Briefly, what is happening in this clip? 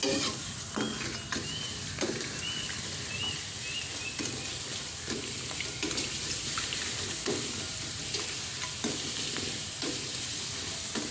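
Krupuk puli, a rice-and-tapioca cracker, frying in hot oil in a wok.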